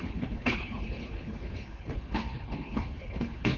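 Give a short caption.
Indian Railways passenger coaches rolling past at close range: a steady rumble with repeated sharp clickety-clack knocks as the wheels cross the rail joints.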